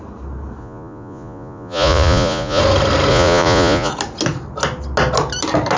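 JACK industrial lockstitch sewing machine running for about two seconds, sewing a short stretch of seam, then stopping. It is followed by a string of short, sharp clicks and snips as the thread is trimmed with tailor's scissors.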